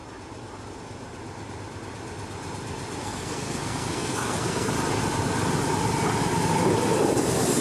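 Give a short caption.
A diesel passenger train approaches and passes close by, its rumble and the clatter of wheels over rail joints building to a loud run.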